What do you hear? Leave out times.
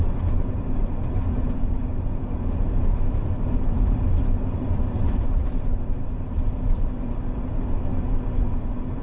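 Inside a large bus cruising at expressway speed: a steady low engine drone mixed with tyre and road noise, with an even hum that holds the same pitch throughout.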